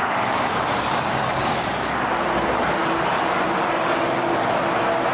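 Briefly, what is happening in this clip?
Steady motorway traffic: cars and lorries passing, with tyres rushing on the road and diesel engines running.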